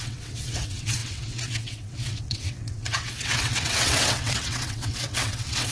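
Thin old sewing-pattern tissue paper crinkling and rustling as it is handled and pressed flat by hand, in irregular faint rustles with a couple of louder crinkles about four seconds in and near the end.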